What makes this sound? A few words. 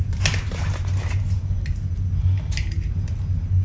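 handling noise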